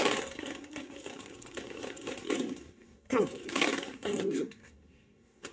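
Spring door stopper being flicked and batted, its coil twanging and buzzing in a rapid rattle. There are two bouts: a long one at the start and a shorter one about three seconds in.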